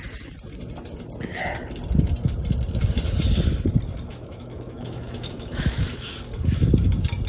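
Hampton Bay Gazebo II 42-inch ceiling fan running on high speed. Low, gusty rumbles of wind noise swell up about one and a half seconds in and again near the end.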